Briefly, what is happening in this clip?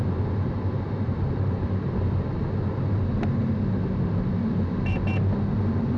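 Loud, steady drone inside a glider cockpit during an aerotow launch: the tow plane's engine and propeller ahead, with the rush of air past the canopy.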